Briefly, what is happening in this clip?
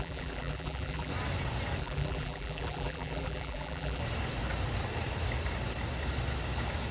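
Night insects chirping in a steady pulsing rhythm, with a continuous high trill behind them, over a low steady rumble.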